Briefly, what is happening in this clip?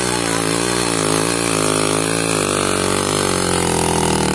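Hero Splendor motorcycle's single-cylinder four-stroke engine running and being revved up and down, its pitch rising and falling repeatedly, as the rider tries to drive it out of mud where the rear wheel is stuck.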